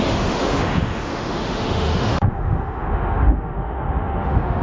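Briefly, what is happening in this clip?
Rushing noise of a moving car passing close by a roadside waterfall, heard through the open window as a loud, bright hiss.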